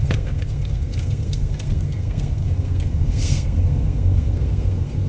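Car engine and road rumble heard from inside the cabin while driving, steady and low, with a few faint clicks and a brief hiss about three and a half seconds in.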